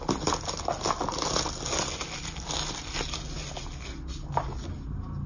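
Packaging on a small product box being torn and crinkled open by hand: a dense run of sharp rustles and crackles that thins out to a few scattered clicks over the last two seconds.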